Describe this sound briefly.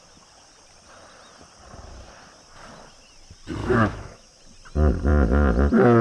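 Common hippopotamus calling.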